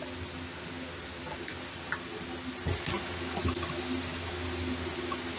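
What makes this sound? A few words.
clicks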